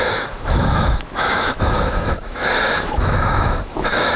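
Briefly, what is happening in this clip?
A rider breathing hard and fast after struggling with a dirt bike stuck on a muddy bank.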